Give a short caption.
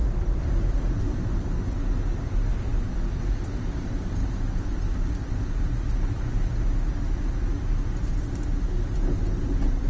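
Car driving on city streets: a steady low rumble of engine and tyre noise.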